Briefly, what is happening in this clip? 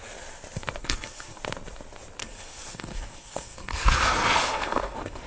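Hands scooping and sifting baking soda powder in a plastic basin: close, crisp crackling and crunching.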